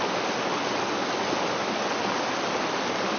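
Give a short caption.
Shallow rocky stream running over and between stones: a steady babble of flowing water.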